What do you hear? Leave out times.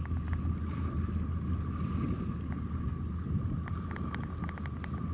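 Spinning reel being cranked to retrieve a lure, heard right next to the rod: a steady low rumble of handling and wind, a thin steady whine, and quick clusters of small clicks.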